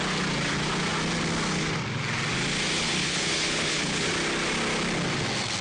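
Modified pulling tractor's V12 aircraft engine running flat out under load as it drags the weight sled, its pitch wavering and dipping briefly partway through. It cuts off abruptly near the end.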